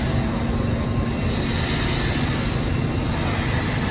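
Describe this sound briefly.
New York City subway train moving through an underground station, a steady, even noise of wheels on rail and running gear.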